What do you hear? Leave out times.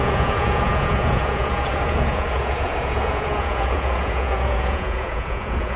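Heavy diesel earth-moving machinery running steadily, with a strong deep engine hum and a few light metallic knocks.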